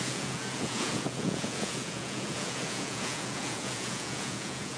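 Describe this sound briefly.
Wind buffeting the microphone over the rush of water from a motor cruiser under way, with a steady low engine drone underneath.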